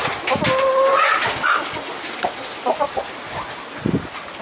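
Chickens clucking: a burst of short clucks with a brief held call about half a second in, then fainter scattered clucks.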